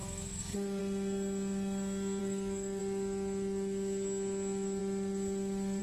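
Ship's horn sounded for a launch: one long steady blast ends just after the start, a short rush of noise fills the gap, and a second long blast starts about half a second in and holds on at one pitch.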